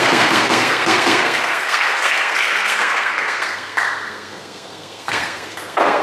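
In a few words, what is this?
table tennis ball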